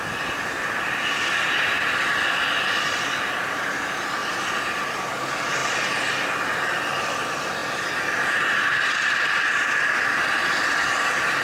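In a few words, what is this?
steam locomotive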